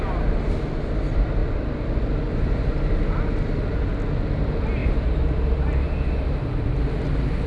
Huqiu Road, Shanghai - In the Street
walking in the Street, Binaural recording, Zoom H6+ Soundman OKM II
Shanghai, China, December 2013